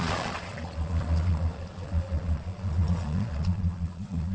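Engine of a stuck Chevy 4x4 falling back from a rev to a low, uneven idle about half a second in.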